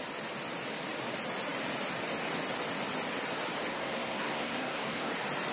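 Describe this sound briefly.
Small mountain-stream waterfall cascading over layered rock ledges: a steady rush of water.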